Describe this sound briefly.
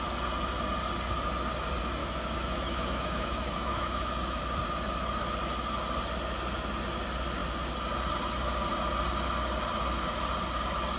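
Bissell SpotClean Pro 3624 portable carpet extractor running steadily, its suction motor whining with a hiss of air and water as the upholstery tool sprays and pulls rinse water out of a cloth car seat. It is loud, about 84 dB on a sound meter.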